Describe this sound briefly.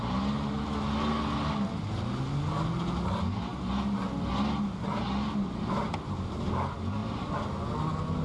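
2005 Pontiac Grand Prix's engine heard from inside the cabin, revving up and down over and over as the car is driven hard on a dirt track.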